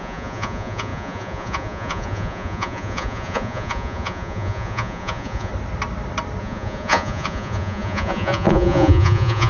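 Vintage ODO chiming clock's movement ticking steadily, a little under two ticks a second. Near the end there is a heavier clunk followed by a low ringing.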